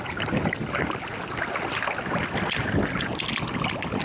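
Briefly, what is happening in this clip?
Water rushing and lapping along the hull of a moving Hobie kayak, heard right at the waterline, with scattered sharp ticks and splashes throughout.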